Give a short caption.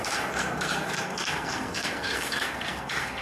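Rope hoist on a hinged tennis court light pole raising the light head: a rapid, uneven series of faint mechanical clicks and creaks as the rope is hauled in.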